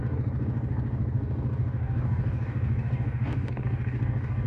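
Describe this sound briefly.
Yamaha Kodiak 700 ATV's single-cylinder engine idling steadily while stationary.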